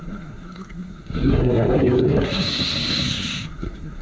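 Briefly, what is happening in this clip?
Scuba diver breathing through a regulator underwater.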